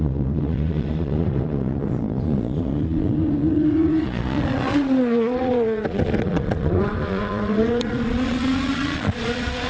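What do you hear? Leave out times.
Rally car engine at full throttle as the car comes up and drives past. Its note climbs.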